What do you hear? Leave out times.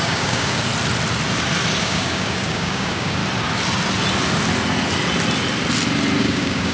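Steady street traffic noise of passing motor vehicles.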